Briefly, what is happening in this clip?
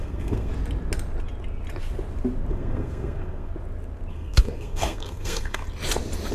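Crunchy bites into a slice of Fuji apple and chewing.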